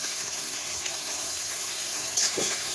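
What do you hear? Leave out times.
Thick tomato-and-butter gravy simmering in a metal pot, a steady sizzle with small pops.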